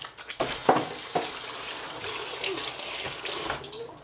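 Running water from a tap, a steady hiss that starts about half a second in and stops just before the end, with a few brief child vocal sounds early on.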